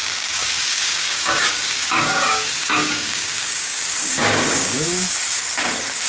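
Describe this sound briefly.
Smash-burger patties sizzling steadily on a flat-top griddle.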